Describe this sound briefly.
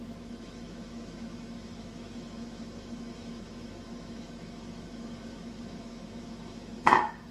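A fork beating eggs in a ceramic bowl: a faint, steady whisking over a low hum.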